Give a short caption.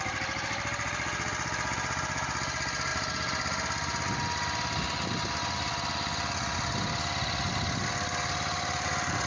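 Motor Sich MB-6 walk-behind tractor's engine running at low revs.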